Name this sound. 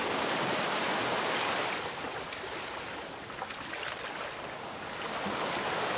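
ocean waves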